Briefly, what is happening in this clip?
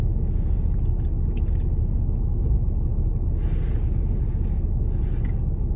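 Steady low rumble of a parked car running at idle, heard from inside the cabin.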